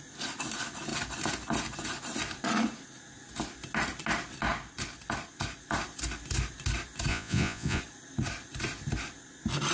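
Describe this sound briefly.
Chinese cleaver chopping fresh red chillies on an end-grain wooden chopping board.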